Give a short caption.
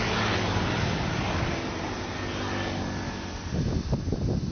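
A Taiwan Railways DR2800 diesel multiple unit runs past at speed.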